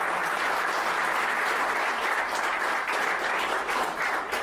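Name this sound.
applause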